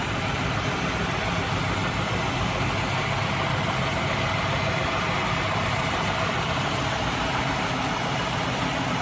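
Home-built magnet engine running steadily: its 12-volt DC electric motor whirs while the flywheel and crankshaft spin, giving an even mechanical hum that does not change.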